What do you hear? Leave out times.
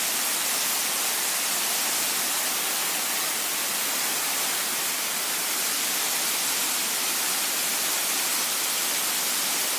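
Broad curtain waterfall pouring over a rock wall into a plunge pool: a steady, powerful rush of falling water.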